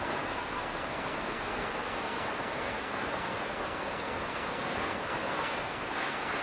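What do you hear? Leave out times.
Storm roar of tornado wind and heavy rain.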